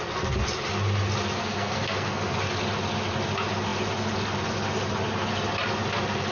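Kitchen tap water running steadily into a small stainless-steel saucepan, filling it, starting about half a second in. A few faint clicks sound over it.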